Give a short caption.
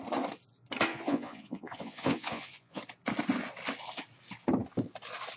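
Plastic shrink wrap being torn off a sealed trading-card box and crumpled, a dense irregular crinkling and crackling.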